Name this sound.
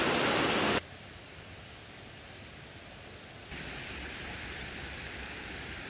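stream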